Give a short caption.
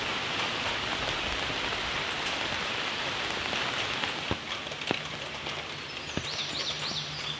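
Steady rain falling, an even hiss with scattered louder drops.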